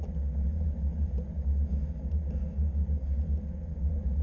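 Steady low rumble of wind buffeting the microphone of a moving camera, fluttering in level, with road noise underneath.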